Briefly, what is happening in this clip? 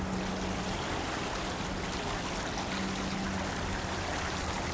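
River water washing and lapping in a steady rushing wash, with a low drone underneath that shifts in pitch now and then.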